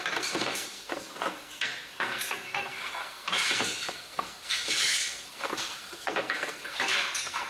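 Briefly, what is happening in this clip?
A steering rack (rack and pinion) is being worked into place under a car, with irregular metal clanks and knocks as it bumps against the subframe and brackets.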